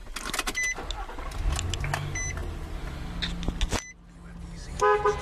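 The Nissan Frontier's 4.0-litre V6 being started: a couple of seconds of cranking that breaks off as the engine catches and settles into a low idle. Near the end the truck's horn gives two short toots.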